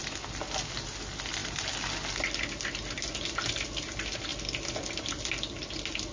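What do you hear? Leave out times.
Breadcrumb-coated shrimp frying in hot oil: a steady sizzle full of small crackles and pops.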